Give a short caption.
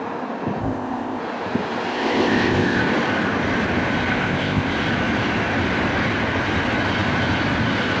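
N700-series Shinkansen bullet trains passing at high speed: a steady rushing of wheels on rail and air.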